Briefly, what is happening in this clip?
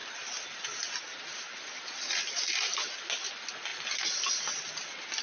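Rustling and crackling of a palm frond's leaves as it is handled and fastened to a pole, with a few sharp snaps.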